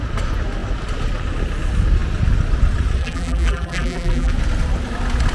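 Outdoor city street ambience: a steady low rumble with a few faint light clicks.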